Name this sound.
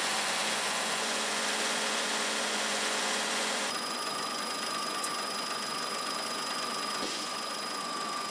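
engine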